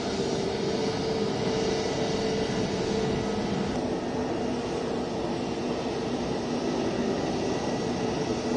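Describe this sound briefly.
Jet airliner engines running at steady power: a loud, even roar with a constant hum that holds the same pitch throughout.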